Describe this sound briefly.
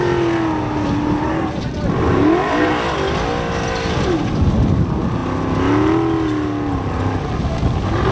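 Formula Offroad buggy's engine revving hard under full load as it climbs a steep dirt hill.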